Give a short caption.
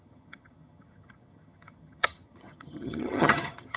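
Handling noises from routing cables into the base of a Meeting Owl 3 speaker-camera.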